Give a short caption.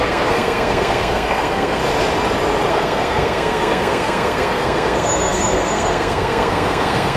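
Washington Metro train pulling into an underground station and slowing to a stop: a steady rumble of the railcars' wheels and running gear.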